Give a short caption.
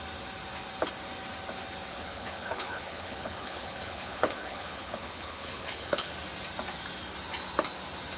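Automatic patty-forming machine running.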